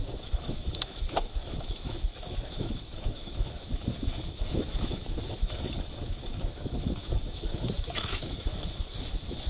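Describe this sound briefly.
Mountain bike ridden up a muddy climb: a steady rumble of wind and jostling on the camera microphone, with a few knocks from the bike.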